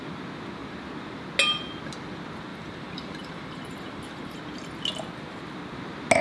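A stemmed wine glass clinks sharply with a short ringing tone as the wine bottle meets it, about one and a half seconds in. Red wine is poured softly into the glass, with a smaller clink a few seconds later. Near the end the glass is set down on a wooden tabletop with the loudest knock.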